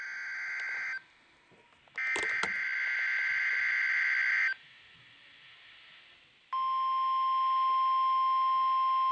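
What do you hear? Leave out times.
NOAA Weather Radio emergency alert played through a Baofeng UV-5R handheld radio's speaker: two long bursts of screechy SAME header data, with a faint hiss between them, the header coding the alert as a Special Weather Statement.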